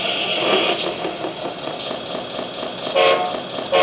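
An RC articulated dump truck's onboard sound module playing simulated diesel truck sounds through its speaker, starting abruptly as the sound system is switched on with the transmitter's VRA knob. A short horn-like tone sounds about three seconds in and again near the end.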